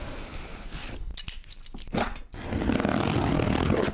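Hands scraping and picking at plastic packing tape on a cardboard shipping box: a few sharp clicks in the first half, then a louder, steady rustling scrape over the cardboard in the second half.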